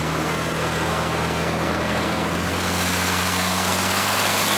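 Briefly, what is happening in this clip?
Ford 7.8L turbocharged inline-six diesel truck engine running and being revved.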